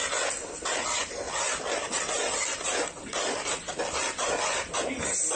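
Metal spatula stirring and scraping a besan curry in a steel kadai, repeated scraping strokes about two or three a second. The curry is kept moving so it does not turn lumpy or stick.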